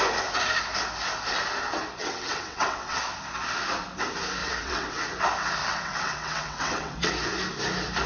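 Tamiya Mini 4WD car with an MS chassis running laps on a plastic track: a steady high-pitched buzzing of its small electric motor and gears, with hard clacks a second or two apart as it strikes the track's walls and joints.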